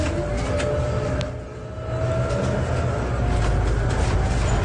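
Scania Citywide CN280UB city bus's gas engine and drivetrain rumbling low while driving, heard from inside the cabin near the front, with a faint steady whine over it. The sound dips for a moment about two seconds in, then comes back louder.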